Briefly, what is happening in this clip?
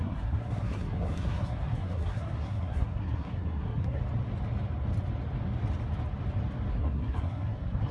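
Steady, deep engine and road noise inside a truck cab cruising at highway speed.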